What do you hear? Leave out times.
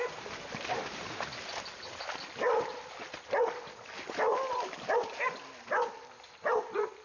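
Hunting dogs baying a wild hog.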